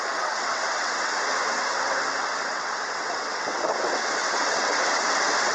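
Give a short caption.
A small river cruise boat under way: water rushing along the hull and wind on the microphone, making a steady rushing noise.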